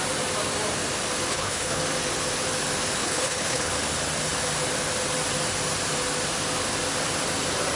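Müller Martini 1571 gatherer running with a steady mechanical hum and hiss, with a held tone and no clear beat.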